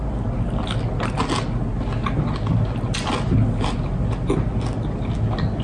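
A person biting into and chewing crusty toasted sourdough cheese toast, with crisp crunching crackles scattered throughout and one sharper crunch about three seconds in.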